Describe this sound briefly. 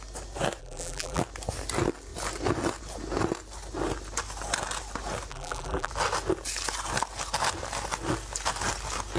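Packed shaved ice crunching as it is bitten and chewed, a rapid, continuous run of crisp crunches and crackles.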